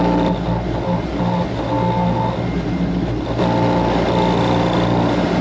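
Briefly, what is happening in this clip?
Boat engine running under throttle.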